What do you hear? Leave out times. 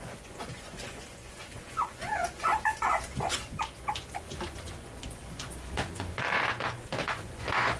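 French bulldog puppies about three weeks old whimpering, squealing and yipping as they scuffle together, in scattered bursts.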